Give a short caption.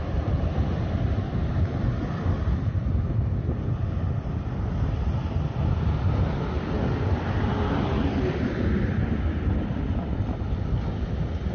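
Steady wind rumble buffeting the microphone.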